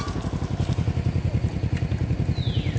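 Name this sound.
motorcycle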